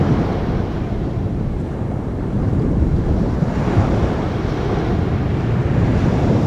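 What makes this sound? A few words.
sea waves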